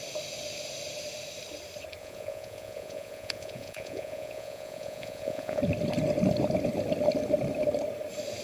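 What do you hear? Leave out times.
Scuba diver breathing through a regulator underwater.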